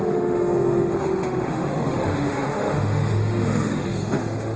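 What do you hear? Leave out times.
Irisbus Citélis 12 city bus with a Voith automatic gearbox, heard from inside the passenger cabin.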